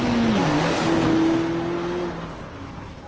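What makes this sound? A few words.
car engine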